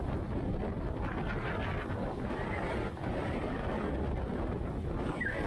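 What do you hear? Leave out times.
Storm wind blowing hard across the microphone, mixed with the rush of waves breaking and spraying against a rocky jetty.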